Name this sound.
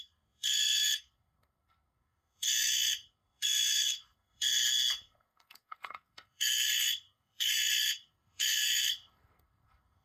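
fire alarm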